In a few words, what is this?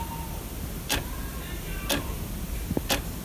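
clock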